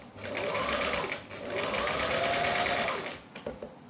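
Domestic electric sewing machine stitching in two short runs, its motor rising in pitch as it speeds up at the start of each. It stops about three seconds in, leaving only a few faint clicks.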